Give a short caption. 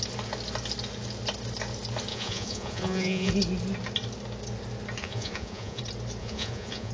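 Hot oil crackling and popping as hot dogs deep-fry in a pot, scattered sharp pops over a steady low hum.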